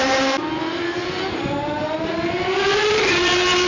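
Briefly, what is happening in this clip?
Open-wheel single-seater racing car engines running at high revs as the cars go past on track, pitch climbing and dropping over and over.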